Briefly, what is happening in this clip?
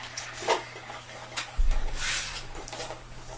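Drinking through a straw from a paper fast-food cup: a string of short sucking and slurping sounds.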